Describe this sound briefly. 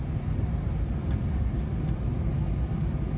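Cabin noise of an Airbus A220-300 landing, heard from a window seat: a steady, loud rumble of airflow and its Pratt & Whitney geared turbofan engines through final approach and the roll along the runway after touchdown.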